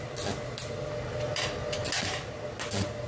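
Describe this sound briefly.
Stick-welding arc from a 3.2 mm electrode at about 150 A being struck on a steel plate: a string of separate sharp cracks and clicks as the rod is scratched and tapped and the arc keeps failing to hold.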